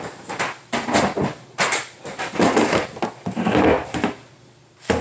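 Hard plastic CGC graded-comic slabs clacking and scraping against each other as a stack of them is handled and shuffled: a string of irregular knocks, with a short pause near the end.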